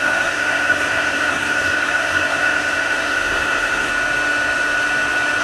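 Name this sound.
heat gun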